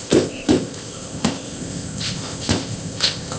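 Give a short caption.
Boxing gloves punching a hanging heavy bag: sharp thuds in quick combinations of two to four punches with short pauses between them.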